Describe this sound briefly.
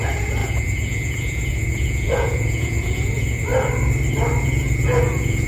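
Crickets trilling steadily.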